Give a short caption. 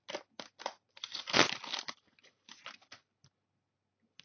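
Crinkling and tearing of a plastic trading-card pack wrapper as it is opened, mixed with the rustle and snap of the cards being handled.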